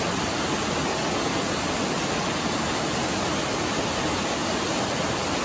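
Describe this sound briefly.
Tiered waterfall pouring over rock ledges into a rocky stream: a steady, even rush of falling water.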